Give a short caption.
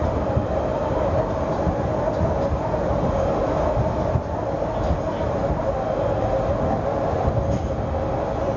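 Ride noise inside a Budd-built Metrorail rapid transit car under way: a steady rumble and hiss of wheels on rail, with occasional short clicks.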